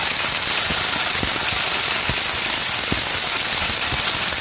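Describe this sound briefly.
Propane shrink-wrap torch hissing steadily as it heats the outboard's lower-unit gearcase to free a seized bearing carrier.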